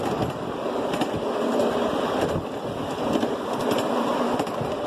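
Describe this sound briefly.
Ride-on miniature railroad train rolling along its track: steel wheels running and clattering on the rails as a steady rattling rumble full of fine clicks, swelling and easing slightly.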